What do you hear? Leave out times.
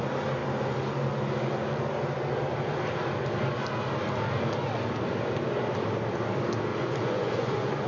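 A field of dirt-track modified race cars' engines running together in a loud, steady pack sound, their revs rising and falling as the cars run through the turn.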